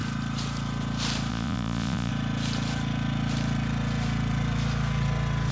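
Portable generator running steadily, muffled inside a wooden generator box, its hum slowly growing louder as it is approached. Faint footsteps in dry leaves.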